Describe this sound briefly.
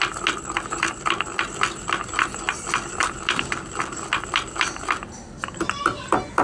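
Small stone pestle pounding in a miniature stone mortar.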